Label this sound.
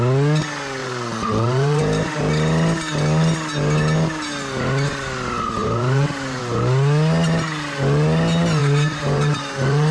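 clearing saw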